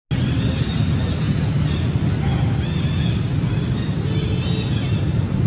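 Outdoor ambience: a steady low rumble with several short, high chirping animal calls scattered through it. The sound cuts out completely for a moment at the very start.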